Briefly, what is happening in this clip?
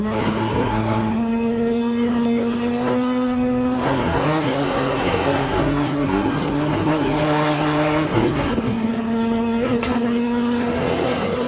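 Race car engine heard from inside the cabin under hard acceleration. Its pitch climbs steadily between gear changes.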